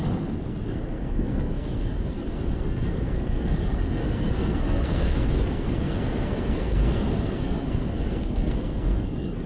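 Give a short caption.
Wind rushing over a camera microphone during paraglider flight: a steady, low, buffeting rumble of airflow.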